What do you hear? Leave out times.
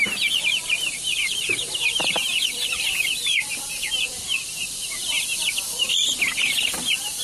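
A pen full of young Rhode Island Red chicks and pullets peeping nonstop in dense, high-pitched chirps.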